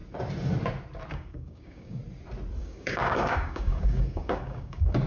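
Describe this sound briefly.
Hollow plastic knocks and clicks from handling a kids' battery-powered ride-on ATV's hinged seat and battery compartment.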